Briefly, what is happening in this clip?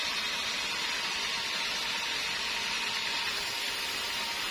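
Sawmill band saw cutting lengthwise through a squared teak beam, running steadily with an even sawing hiss and a thin steady whine.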